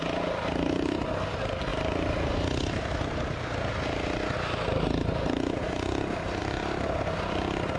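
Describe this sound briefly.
Stage-two Tillotson 212cc single-cylinder four-stroke minibike engine with an aftermarket header pipe, running loud and steady under throttle while riding.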